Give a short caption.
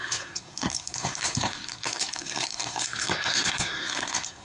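Cellophane shrink-wrap on a DVD case being slit with a knife and torn off.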